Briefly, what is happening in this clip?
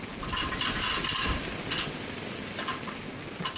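Irregular clinking, scraping and rustling handling noises.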